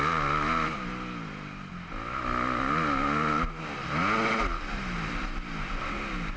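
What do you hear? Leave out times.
Yamaha YZ250F motocross bike's 250cc single-cylinder four-stroke engine racing around a dirt track, heard from the rider's helmet. Its pitch climbs and drops again and again as the rider shifts and gets on and off the throttle, with a few short lulls off the gas.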